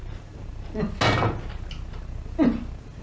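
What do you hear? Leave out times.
Metal cookware clanking on a gas stove as a frying pan and a baking tray are moved about.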